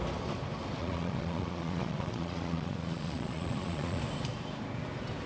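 Steady low rumble of city traffic: road vehicles and a tram running on its tracks.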